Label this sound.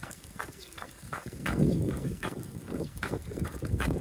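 footsteps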